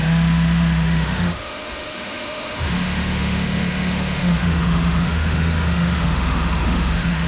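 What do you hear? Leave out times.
Ozito cordless jigsaw cutting through a 19 mm fibre-cement floor sheet.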